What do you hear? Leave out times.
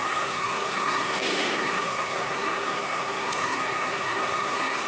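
Steady hum of a workshop fan or blower with a few fixed tones.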